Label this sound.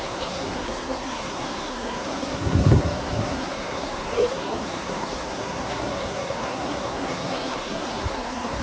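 hive tool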